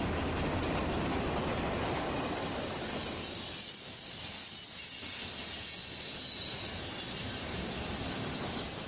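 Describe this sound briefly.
Freight train of covered hopper cars rolling past on a curve, steel wheels squealing against the rails in thin high whines over the steady rumble of the cars.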